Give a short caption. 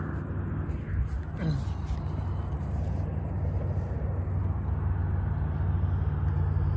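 Gas mini bike's small single-cylinder engine idling steadily while the bike is parked.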